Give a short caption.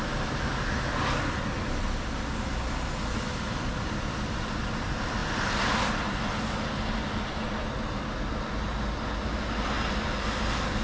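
Mercedes-Benz Actros L truck under way: a steady low engine drone mixed with tyre and road noise.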